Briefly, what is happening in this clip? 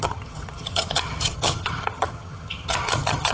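Kitchen knife chopping a red onion on a plastic cutting board.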